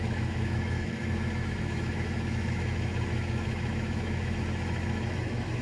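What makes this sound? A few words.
welding machine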